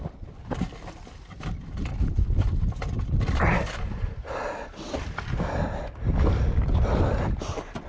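Mountain bike ridden over a rough, stony trail: the bike rattles and knocks at every rock, over a constant low rumble.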